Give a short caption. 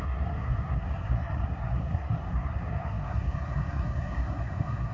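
Freight cars rolling slowly through a rail yard: a steady low rumble of steel wheels on rail, with a thin steady tone above it.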